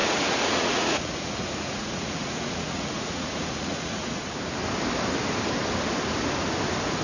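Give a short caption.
Waterfall and rapids: water rushing and splashing steadily over boulders into a pool.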